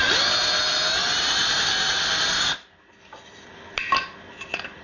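19.2-volt cordless drill boring through a wooden 1x2 board to enlarge a screw pilot hole. The motor's pitch rises in the first second, then the drill stops about three seconds in, followed by a sharp click and a few light knocks.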